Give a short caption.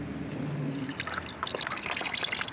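Engine oil splashing and trickling into a drain pan as the oil filter comes off.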